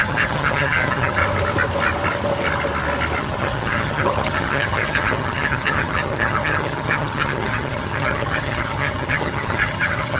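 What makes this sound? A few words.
duck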